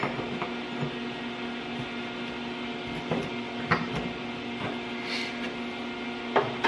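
Steady electrical hum from a switched-on MIG welder, with scattered light metal clinks as two short pieces of square metal tubing are handled and fitted together. A quick cluster of sharp clacks comes near the end as the pieces are set in the welder's ground clamp.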